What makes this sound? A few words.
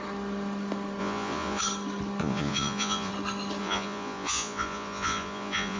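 spoon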